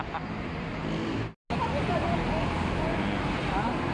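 Steady road-traffic rumble with faint voices in the background. It drops out to silence for a moment about one and a half seconds in, then carries on.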